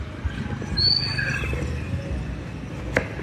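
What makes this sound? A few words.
street noise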